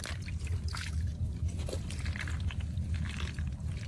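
Hands scooping freshwater snails out of shallow muddy water on a fishing net: small wet splashes and scattered clicks of snail shells knocking together, over a steady low rumble.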